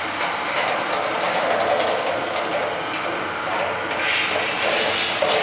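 Bucket elevator for foundry sand running steadily with a mechanical rattle. About three and a half seconds in, a louder hiss of pouring sand joins it.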